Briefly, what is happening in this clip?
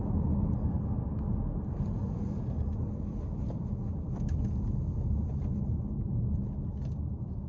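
Steady low road and drivetrain rumble inside a moving Chevrolet Malibu hybrid.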